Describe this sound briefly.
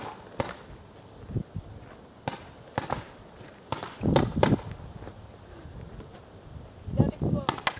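Paintball markers firing: scattered sharp pops.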